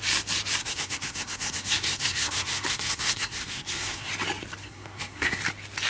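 A wet tissue rubbed quickly back and forth over a thin, fire-blackened aluminium windscreen panel, a faint scrubbing of several strokes a second at the burnt-on film residue, with a few louder scrapes near the end.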